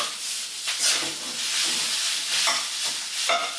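Leftover cooked rice sizzling in a wok over low heat as a metal spatula stirs and breaks it up, with several sharp scrapes of the spatula against the pan.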